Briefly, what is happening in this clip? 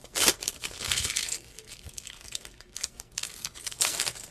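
Foil trading-card pack wrappers crinkling and tearing open, with 2017-18 Donruss basketball cards being flicked and shuffled between them.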